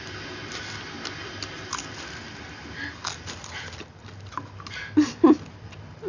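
Popcorn being chewed, with scattered crunching clicks throughout. About five seconds in, a couple of short vocal sounds from the eater are the loudest part.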